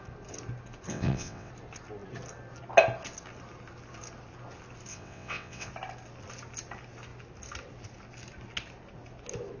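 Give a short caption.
Poker chips clicking and clacking as they are handled and stacked, with scattered sharp clicks.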